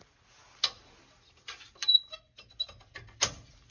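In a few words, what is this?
piano tilter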